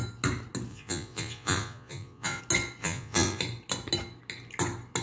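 Metal fork clinking against a ceramic plate in quick repeated strokes, about three a second, as macaroni is scooped up fast. Each clink rings briefly.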